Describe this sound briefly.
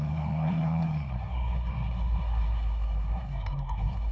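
Honda Shadow cruiser's V-twin engine running under way, heard from the bike.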